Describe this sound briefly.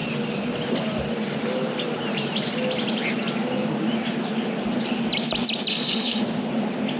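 Birds chirping.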